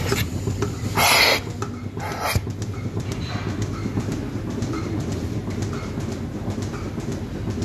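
DeLaval milking machine cluster being put on a cow's teats: a loud hiss of air drawn into a teat cup about a second in and a shorter one a second later, then the milking vacuum running steadily.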